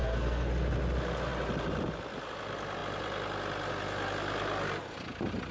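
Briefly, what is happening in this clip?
Off-road 4x4 engine running steadily at low revs.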